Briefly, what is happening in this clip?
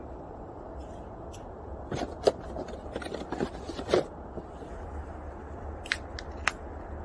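Cardboard beer box being handled and aluminium cans pulled out of it and set down in snow.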